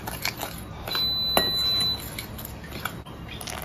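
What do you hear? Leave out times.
Metal spoon stirring dry flour and salt in a glass mixing bowl, with scattered light clinks and taps of the spoon against the glass.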